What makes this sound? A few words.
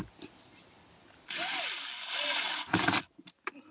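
drill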